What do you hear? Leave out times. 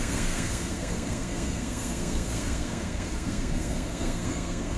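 Container freight train passing through a station without stopping, its loaded flat wagons rolling by on the adjacent track with a steady rumble of wheels on rail.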